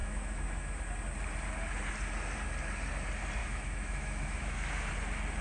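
Steady low drone of a ro-ro ferry's engines while it berths, mixed with wind and water noise. There are no sudden knocks or changes.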